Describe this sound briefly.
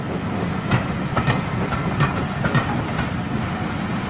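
Passenger coaches rolling past on jointed track, the wheels clicking over the rail joints in an irregular run of clicks over a steady rumble.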